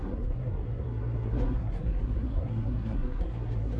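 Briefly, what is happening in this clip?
CAT 314 excavator's diesel engine running steadily under work, heard from inside the operator's cab.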